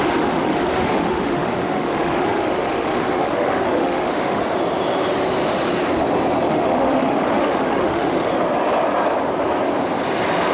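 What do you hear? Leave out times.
Freight train cars rolling past on the rails.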